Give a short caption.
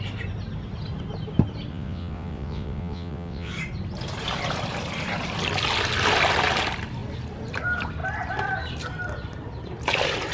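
Water scooped and poured over pumpkins in a metal basin, splashing in two longer pours, with many small knocks and splashes as the pumpkins are washed by hand. Chickens call briefly in the background a couple of times.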